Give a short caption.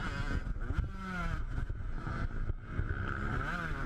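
Yamaha YZ125 two-stroke single-cylinder motocross bike being ridden hard, its engine revving up and dropping back over and over through the corners and straights. The revving is broken by frequent short knocks.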